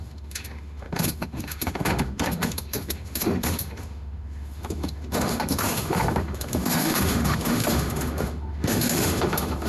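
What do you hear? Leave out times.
Scrap metal clanking and rattling in several bursts as ladder parts and other metal pieces are dropped and shifted in an open utility trailer, over a low steady hum.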